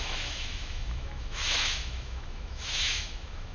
Street cleaner sweeping autumn leaves. Moscow, 08 October 2021
Street cleaner sweeping automn leaves. Moscow, 08 October 2021